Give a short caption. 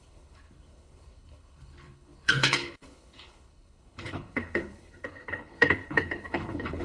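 Gasoline glugging and splashing from a gas can into a 1960 Cadillac's fuel filler neck.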